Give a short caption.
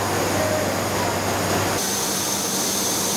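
Factory machinery running: a loud, steady mechanical din with a low hum.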